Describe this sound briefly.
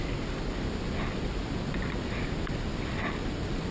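A kayak being paddled through shallow creek water: paddle strokes splashing over steady water noise, with a few sharp knocks scattered through, likely the paddle touching the hull.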